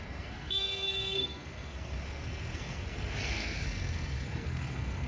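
Street traffic, with a vehicle horn sounding once briefly about a second in. A low engine rumble from passing traffic grows in the second half.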